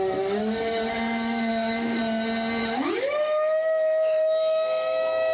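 Electric scissor lift's hydraulic pump motor whining steadily as the platform is raised from the bottom. About two and a half seconds in, the whine rises smoothly to a higher pitch and holds there as the motor speeds up.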